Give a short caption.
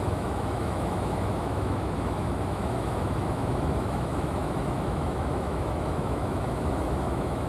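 Steady, even wash of breaking surf and wind, with no distinct hits or changes.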